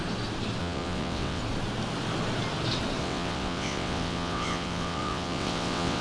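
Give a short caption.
Ocean surf washing steadily onto the shore, with gulls calling several times.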